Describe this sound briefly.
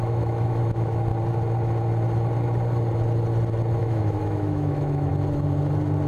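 Sea-Doo personal watercraft engine running under way.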